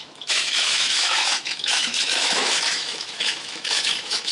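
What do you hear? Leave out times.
Penetrating oil sprayed from an aerosol can in a series of hissing bursts, applied to stuck dynamo field-coil screws to loosen them.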